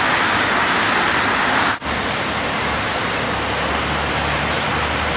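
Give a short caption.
Rain-swollen creek in spate: a loud, steady rush of fast-flowing water.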